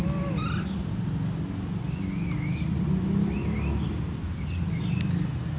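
A steady low rumble, with faint short bird chirps scattered through it.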